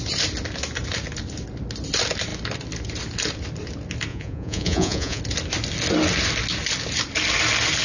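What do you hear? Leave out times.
Foil booster pack wrapper of a Pokémon trading card pack being crinkled and torn open.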